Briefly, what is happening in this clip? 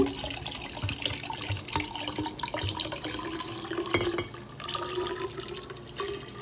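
Red wine being poured from a bottle into a glass decanter in one steady, splashing stream, its note rising slowly as the decanter fills.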